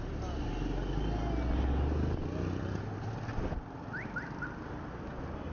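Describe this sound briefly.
Busy street traffic: vehicle engines running and passing.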